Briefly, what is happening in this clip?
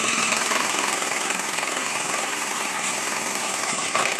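Model steam traction engine (Markie 1-inch-scale road locomotive) running on steam, its cylinder and motion making a rapid mechanical beat with a steady hiss of steam.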